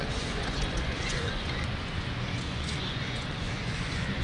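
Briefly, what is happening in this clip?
Outdoor background noise: a steady low rumble with faint distant men's voices calling out a couple of times.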